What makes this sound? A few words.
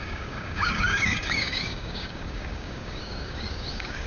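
RC truck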